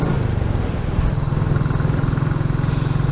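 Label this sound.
motorcycle engine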